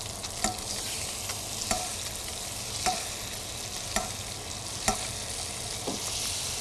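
Halibut frying in melted butter, sizzling steadily, with a metal spoon clinking against the frying pan about once a second as the butter is spooned over the fish to baste it.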